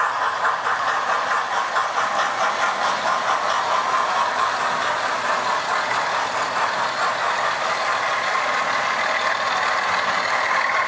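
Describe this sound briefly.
Several model trains running together on a model railway layout: the steady whirr of their electric motors and gears, with a rapid rhythmic clicking of wheels over the track.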